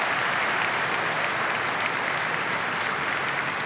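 Large audience applauding steadily, easing off slightly, with one brief sharper sound near the end.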